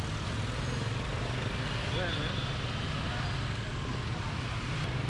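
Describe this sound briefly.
Motorbike engine running steadily while riding slowly through street traffic, heard from the rider's seat.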